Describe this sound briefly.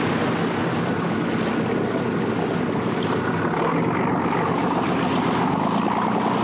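Wind buffeting the microphone and water rushing along the ship's side, with the steady drone of a pilot boat's engine running alongside.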